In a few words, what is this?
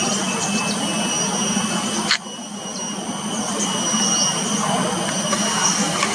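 insects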